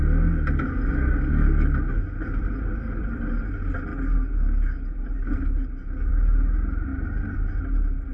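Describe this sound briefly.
ATV engine running as the quad is ridden over a bumpy trail, the level rising and falling with the throttle, with a few sharp knocks from the rough ground.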